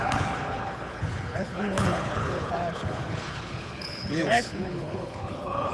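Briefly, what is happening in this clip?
A basketball bouncing on a hardwood gym floor, a few separate bounces ringing in a large echoing hall, under background voices.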